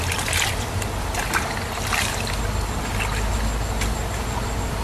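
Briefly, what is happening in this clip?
Hands scooping and splashing water in a small plastic basin: several short splashes and trickles.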